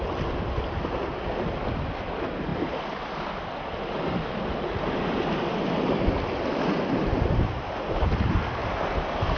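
River water rushing through rough, choppy rapids around a paddleboard, a steady hiss, with wind buffeting the microphone in uneven low rumbles.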